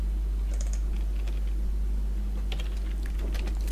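Typing on a computer keyboard: a few scattered keystrokes about a second in, then a quicker run of keys near the end, over a steady low hum.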